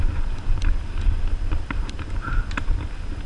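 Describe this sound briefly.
Mountain bike riding over dirt singletrack.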